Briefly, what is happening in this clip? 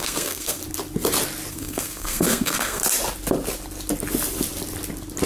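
Plastic shrink-wrap film being peeled and pulled off a flat box by hand, crinkling and crackling irregularly in many small sharp bursts.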